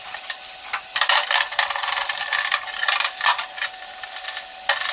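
Metal engine parts being scrubbed and handled in a solvent parts washer: a steady wash of solvent running from the brush, with scattered clicks and knocks of metal on metal, the sharpest about three and a half seconds in.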